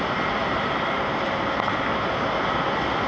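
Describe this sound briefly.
Distant jet roar of an Airbus A350-900's Rolls-Royce Trent XWB engines as the airliner climbs away after takeoff.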